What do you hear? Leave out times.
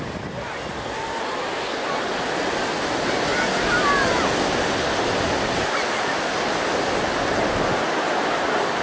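Ocean surf washing onto the beach, with wind buffeting the microphone.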